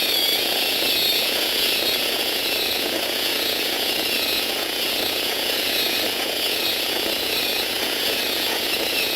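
Small electric motor of a Lego Technic four-legged walking robot whining as it drives its plastic gear train and legs, with a mechanical rattle from the gears. The whine rises and falls regularly, about once a second, with each stride.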